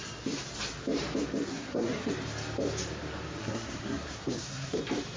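Marker pen squeaking on a whiteboard as a line of handwriting is written, in short, irregular strokes of a few per second.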